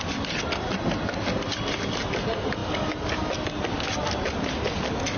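Busy street ambience: indistinct background voices and a steady noisy hum, with many small clicks and clatters throughout.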